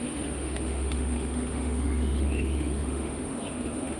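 Rural field ambience: insects such as crickets keep up a steady high-pitched drone, with a few faint short chirps from about two seconds in.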